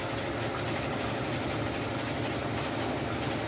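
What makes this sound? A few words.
washing machine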